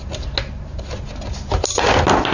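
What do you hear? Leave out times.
Metal hand tools clinking and rattling as a ratchet and spark plug socket are handled to take the spark plug out of a small lawn mower engine.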